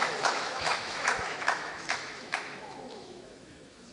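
Audience applause: scattered hand claps that thin out and fade away about three seconds in.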